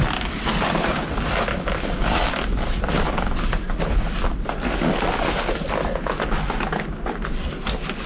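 Rustling and scuffing of a hiking rucksack being lifted onto the back and its straps adjusted, with irregular knocks and shuffling steps on gravel.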